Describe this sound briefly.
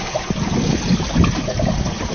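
Water lapping and splashing against a boat's hull, with wind buffeting the microphone.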